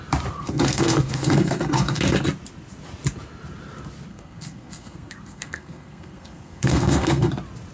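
Light clicking and rattling of marker pens being handled among a pile of pens, in two short flurries with a few faint ticks between.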